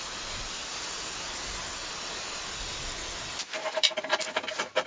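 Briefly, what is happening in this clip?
Steel engine/gearbox mount parts being bolted together by hand.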